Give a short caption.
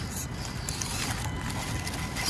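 Axial SCX24 1/24-scale micro RC crawler working over dry leaves and rocks: repeated scraping and rustling of its tires and chassis on the leaf litter and stone.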